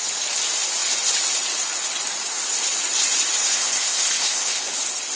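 Fast-flowing river rushing over rocks: a steady, even hiss of white water.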